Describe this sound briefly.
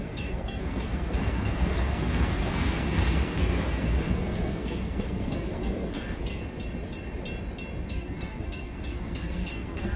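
Freight train of center-beam flatcars rolling past with a steady low rumble of wheels on rail. Over it, the grade crossing's first-generation WCH mechanical bell rings in quick, even strokes.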